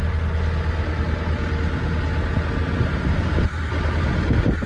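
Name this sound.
excavator engine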